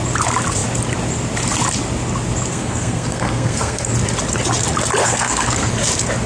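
Water lapping and splashing lightly as a dog paddles in a swimming pool, over a steady low hum.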